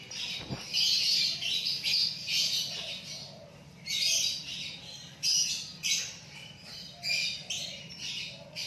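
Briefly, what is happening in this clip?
Small birds chirping over and over in quick, high-pitched bursts.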